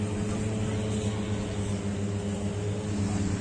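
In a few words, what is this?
vehicle engine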